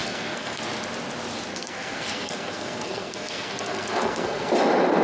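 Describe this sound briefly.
Smouldering burnt matchsticks of a wall artwork crackling and hissing faintly with scattered small ticks as the embers burn along the edges.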